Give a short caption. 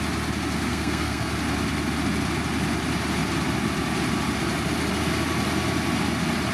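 Heavy construction machine's diesel engine running steadily with a low hum.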